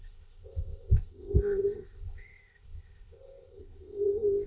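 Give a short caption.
Black-naped fruit dove calling.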